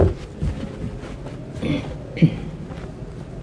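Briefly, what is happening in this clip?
Spanish-suited playing cards being gathered up off a cloth-covered table and shuffled by hand: soft card rustling with several sharp taps.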